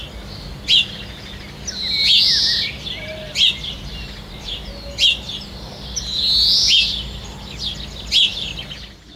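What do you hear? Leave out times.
Birdsong.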